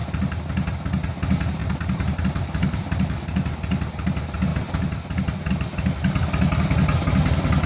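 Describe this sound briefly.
Harley-Davidson touring bike's V-twin idling low and steady, at about 647 rpm on a ThunderMax engine controller.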